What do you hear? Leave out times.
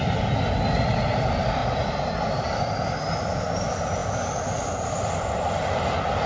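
A delta-wing fighter jet's engine starting up on the ground: a loud, steady roar with a turbine whine that climbs steadily in pitch as the engine spools up.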